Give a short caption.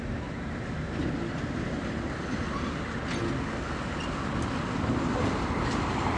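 A Delaware-Lackawanna six-axle diesel locomotive approaches and passes.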